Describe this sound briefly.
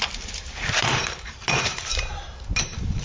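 A club hammer drives a steel chisel into old mortared brickwork, cutting out the bricks at the foot of a wall. The blows come irregularly, with brick and mortar breaking away and rubble clinking.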